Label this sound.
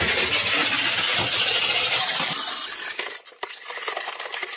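mud knife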